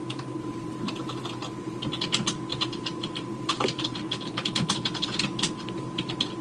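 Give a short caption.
Close-up handling noise of 550 paracord being threaded onto a steel paracord needle: irregular runs of light, scratchy clicks and crackles in several spells with short pauses between them. A faint steady hum sits underneath.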